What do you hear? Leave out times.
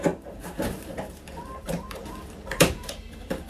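Scissors snipping through packing tape and cardboard on a parcel: a series of irregular sharp snips.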